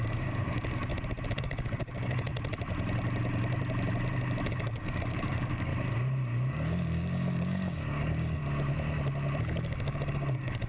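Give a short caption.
Dirt bike engine running at a steady pitch under even throttle.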